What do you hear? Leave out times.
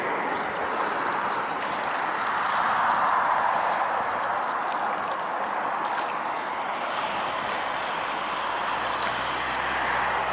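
Small waves lapping steadily against a lakeshore, a continuous wash of water mixed with wind.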